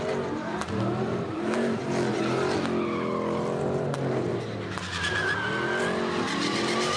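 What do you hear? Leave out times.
A car doing donuts.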